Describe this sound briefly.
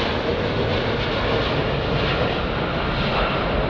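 Boeing VC-25A (747-200) jet's four turbofan engines on landing approach: a steady deep rumble with a high engine whine that slowly falls in pitch as the aircraft passes.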